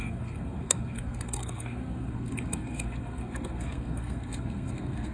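Cat eating dry kibble: irregular small crisp crunches as it chews, over a steady low background rumble.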